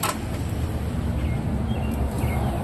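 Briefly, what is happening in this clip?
Scattered light metallic clicks and clinks of a small roller drive chain and its parts being handled inside a pedal tractor's steel frame, over a steady low background rumble.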